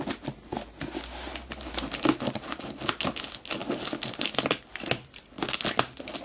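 A key being dragged through packing tape on a cardboard box, the tape and cardboard crackling and tearing in many short, irregular scratchy strokes.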